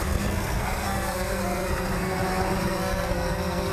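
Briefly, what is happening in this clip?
DJI Phantom quadcopter's propellers running as it lifts off.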